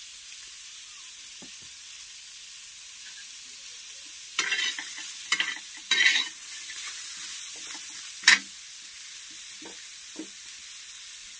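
Chopped onions sizzling steadily in a hot pan, with a steel slotted spoon scraping and clattering against the pan several times around the middle as they are stirred.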